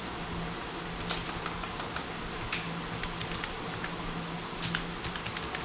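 Computer keyboard being typed on: irregular clicks of keystrokes as a name is corrected and a password entered, over a steady low hum.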